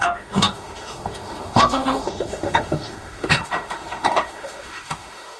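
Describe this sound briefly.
Powder-coated metal mower body parts clinking and knocking together as the handle bracket is fitted onto the deck.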